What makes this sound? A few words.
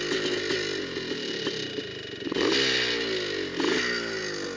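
dirt bike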